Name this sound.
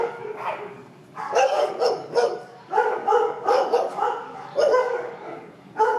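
dog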